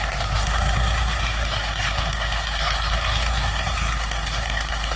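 A 1980 Ford 3600 tractor's three-cylinder diesel engine running steadily under load while pulling a disc harrow, heard through an aftermarket pipe-type silencer.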